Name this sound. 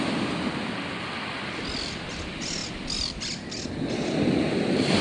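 ocean waves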